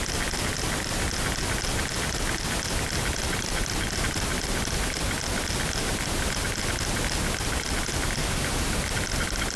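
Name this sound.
ticking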